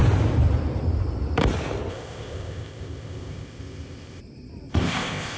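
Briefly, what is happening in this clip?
5-inch aerial firework display shells bursting overhead. A deep boom with a long rolling echo opens.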